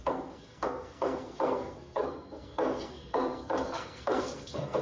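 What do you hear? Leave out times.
Sheep hide being torn off a hanging carcass by hand.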